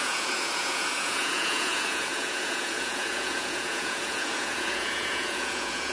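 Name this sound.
hair dryer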